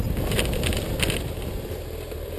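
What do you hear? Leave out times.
BMW F800GS parallel-twin engine pulling the motorcycle along a rough dirt track, the throttle opening and closing, with occasional knocks from the wheels over stones. It eases off briefly.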